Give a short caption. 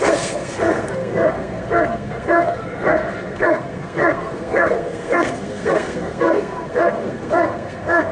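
German shepherd barking at the sleeve-wearing helper in protection work.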